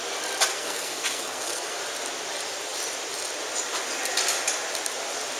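Steady ambient noise of a large indoor museum hall, an even hiss-like wash with a few faint clicks.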